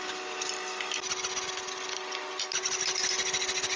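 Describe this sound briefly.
A long flat metal file rasping back and forth across a hardwood joint piece in quick repeated strokes, with short pauses between runs, over a steady hum.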